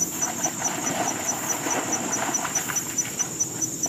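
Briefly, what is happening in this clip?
Insects chirping in a steady, rapid, even pulse, over the quieter sounds of a German Wirehaired Pointer swimming through pond water.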